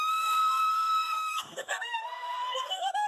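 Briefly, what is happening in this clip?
Several people screaming with excitement.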